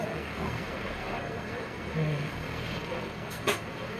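Shop ambience: faint background voices of other people talking over a steady din, with one sharp click near the end.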